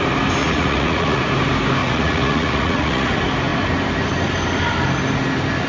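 Washington Metro 7000-series subway train rolling slowly alongside an underground platform as it arrives: a steady rumble of wheels on rail with a faint thin whine running through it.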